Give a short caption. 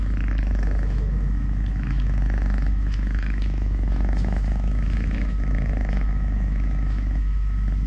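Domestic cat purring steadily.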